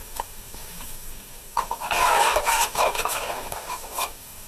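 A small cardboard box being opened and fingers rummaging inside it: a few light clicks, then about two seconds of scraping and rubbing against the card, with a couple of sharper taps.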